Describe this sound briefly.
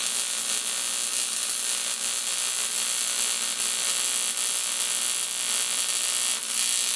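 An AC TIG welding arc from an AHP AlphaTIG 200X on 1/8 in aluminium flat stock, making a steady buzzing hiss as the bead is laid with hand-fed filler rod.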